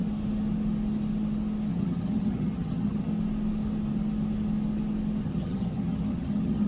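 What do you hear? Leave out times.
Steady low electrical or machine hum.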